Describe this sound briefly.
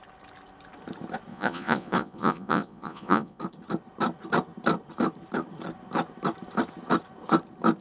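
American Bully dog licking and chewing at a chunk of ice.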